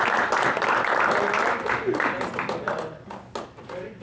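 Audience applauding, with voices mixed in; the clapping thins out and dies away near the end.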